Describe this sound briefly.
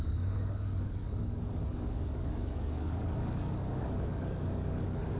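Side-by-side off-road vehicle's engine running steadily under way on a dirt track, with a constant low drone and rattle from the open cab.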